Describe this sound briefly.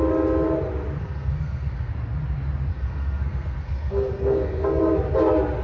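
Amtrak diesel locomotive's multi-note air horn sounding for its approach.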